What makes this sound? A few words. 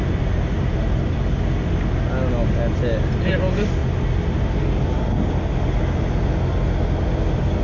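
hammer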